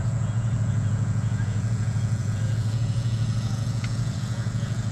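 A vehicle engine idling close by: a steady, low drone with an even pulse.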